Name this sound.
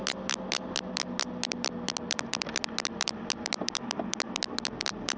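rain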